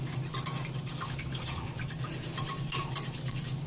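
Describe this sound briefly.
Wire whisk beating thinned yogurt in a glass bowl.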